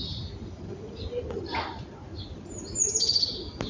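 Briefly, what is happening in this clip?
Small birds chirping.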